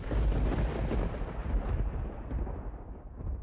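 A thunderclap that starts suddenly, then a deep rolling rumble of thunder that fades away over a few seconds.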